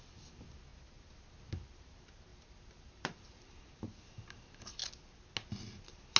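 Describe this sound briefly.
Scattered light clicks and taps, about seven in all.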